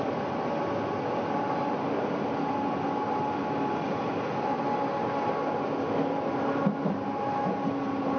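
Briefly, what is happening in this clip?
Tram running along its track at steady speed, heard from inside the car: a steady rumble of wheels on rail with a hum of several held tones.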